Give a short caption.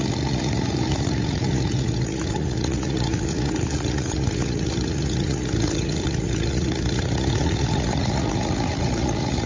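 Two-seat Spitfire's Rolls-Royce Merlin V12 running at idle on the ground, propeller turning, its note shifting a few times.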